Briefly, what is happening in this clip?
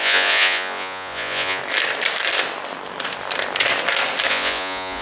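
Rubik's cube handled and turned in the hand.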